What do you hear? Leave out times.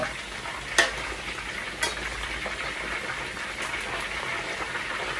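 Whole pork leg deep-frying in hot oil in a large aluminium wok: a steady sizzle and bubbling of the oil.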